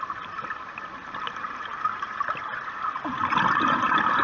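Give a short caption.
Scuba diver's breathing through a regulator, heard underwater.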